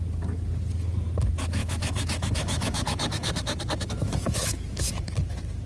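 An eraser rubbed rapidly back and forth on paper, about ten strokes a second, starting about a second in and rubbing out part of a pencil line. Then come two louder swipes across the paper.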